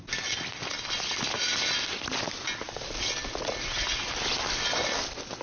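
Footsteps crunching and scuffing over dry ground, a rustling hiss that swells about once a second.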